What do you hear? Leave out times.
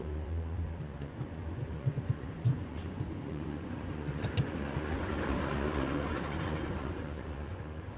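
A vehicle passing.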